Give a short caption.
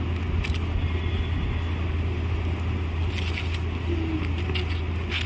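A steady low hum, with scattered light clicks and rustles of paper strips being handled.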